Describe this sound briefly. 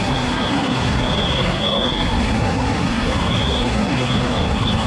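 Fire engine running its pump, a steady rumble and hum while its deck gun sprays water.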